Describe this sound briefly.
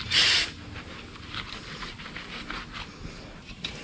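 Aerosol can of brake cleaner spraying onto an engine block in three hisses.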